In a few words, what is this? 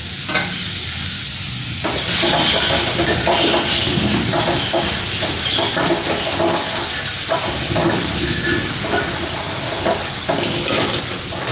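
deep frying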